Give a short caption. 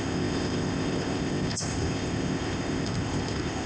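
Steady low background rumble, like running traffic or an engine nearby.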